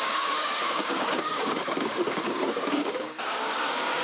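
Small petrol engine running at a steady speed, rougher in the middle, with a brief dip in level about three and a half seconds in.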